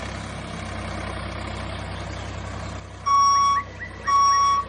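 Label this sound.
reversing alarm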